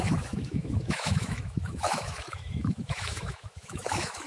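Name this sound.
water splashing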